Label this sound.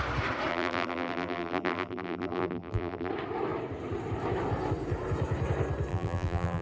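jet aircraft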